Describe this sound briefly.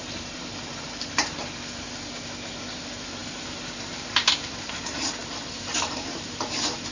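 Onions and ginger-garlic paste frying in an iron kadai, under a steady hiss.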